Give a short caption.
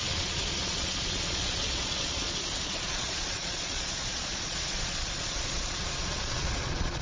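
Touchless automatic car wash spraying the car with high-pressure water jets, heard from inside the car: a loud, steady hiss that starts suddenly.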